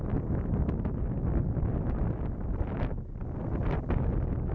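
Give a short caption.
Wind buffeting the microphone.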